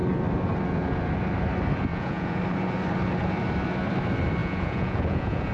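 Snowmobile engine running steadily while riding across the ice, with a constant hum and a rushing noise over it.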